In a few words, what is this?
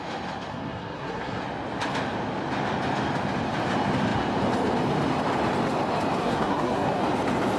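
train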